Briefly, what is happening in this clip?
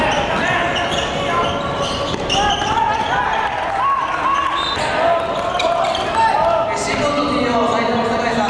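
Live basketball game sound in a gymnasium hall: a ball bouncing on the hardwood floor and players' and bench voices calling out.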